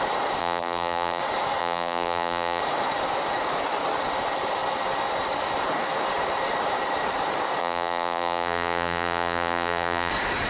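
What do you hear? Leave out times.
Jet engines of F/A-18 Hornet-family aircraft running steadily on a carrier flight deck: a loud rushing noise with high steady whining tones.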